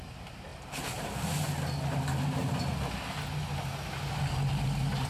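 Rock crawler buggy's engine revving up about half a second in and then running steadily at higher revs as the buggy drives down a steep dirt bank into a muddy creek.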